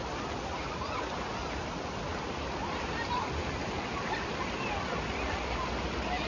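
Steady rush of river water pouring over a low rock ledge into a pool. High calling voices break through briefly just after the start and again near the end.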